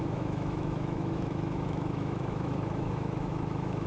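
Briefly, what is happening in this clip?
Trailmaster Hurricane 200X mini bike's single-cylinder four-stroke engine running at a steady speed while being ridden, its pitch holding level with no revving.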